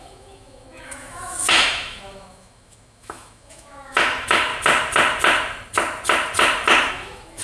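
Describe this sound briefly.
Kitchen knife slicing fresh bamboo shoots into thin strips on a plastic cutting board: sharp knocks of the blade on the board.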